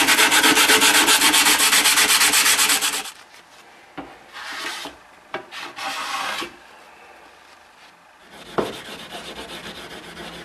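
Sandpaper rubbed fast back and forth by hand over a rusty steel saw plate wetted with white spirit: a dense, even rasping that stops about three seconds in, as the surface rust is taken off. After a few brief scrapes, a quieter rhythmic rubbing starts near the end, as an end-grain wooden block with honing compound polishes the plate.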